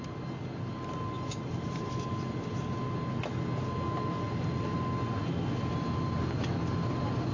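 ATR 72-500's Pratt & Whitney PW127 turboprop engine running, heard from inside the cabin: a steady low drone that grows gradually louder, with a thin steady whine over it and a few faint clicks.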